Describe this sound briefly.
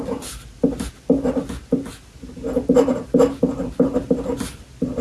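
Glass dip pen nib scratching on paper as a word is hand-lettered, in many short faint strokes with brief pauses between letters and words.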